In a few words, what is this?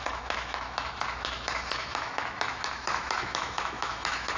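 clapping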